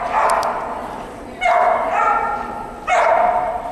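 A dog barking three times, about a second and a half apart, each bark loud and trailing off slowly.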